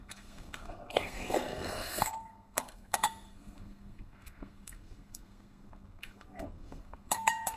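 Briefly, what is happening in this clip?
Metal spoon clinking and scraping against a glass bowl as it stirs a wet, sticky mix of natto, soy-marinated crab, salmon roe and raw egg yolk.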